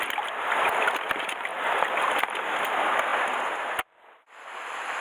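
Steady wash of sea surf on the rocky shore, with a few light knocks as plastic water bottles are shifted inside a cooler. About four seconds in, the sound cuts out abruptly and the surf fades back in a moment later.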